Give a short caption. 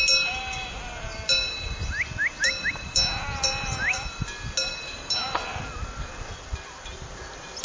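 Bells on a grazing flock of sheep clanking irregularly, each clang ringing on briefly.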